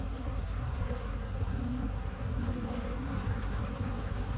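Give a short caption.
Honeybees flying around the entrance of a wooden hive: a faint, steady, low hum of wingbeats.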